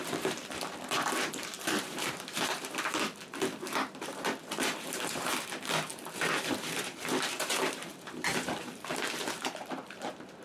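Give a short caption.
Black plastic parcel wrapping and packing tape being torn open and crumpled by hand.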